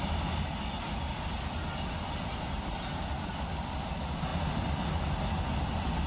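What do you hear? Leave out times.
Freight train of open-top coal wagons rolling past close by: a loud, steady rumble of steel wheels on the rails, with the regular clatter of wagon bogies over the track.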